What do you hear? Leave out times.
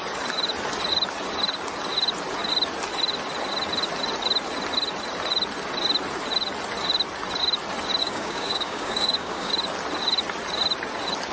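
Steady heavy rain falling on a wet surface, an even hiss of many drops.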